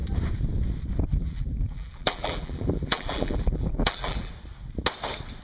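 Handgun fired four times, about a second apart, starting about two seconds in, over steady low background noise.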